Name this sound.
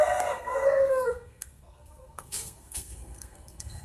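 rooster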